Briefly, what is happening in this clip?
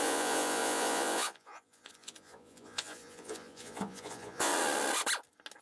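Pneumatic impact wrench hammering the front leaf-spring U-bolt nuts loose.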